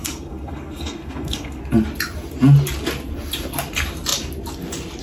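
Close-miked eating sounds: irregular wet mouth clicks and smacks of chewing, with fingers picking at the food. Two short low hums come about two seconds in and just after, the second the loudest sound.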